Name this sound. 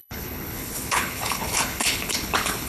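clicking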